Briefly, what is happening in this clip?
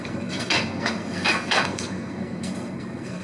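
Plates and cutlery clinking and knocking.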